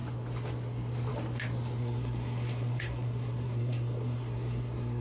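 A steady low hum with a few faint, sharp clicks, about one and a half seconds in and again near three seconds, as a fishing hook and plastic drinking straws are handled.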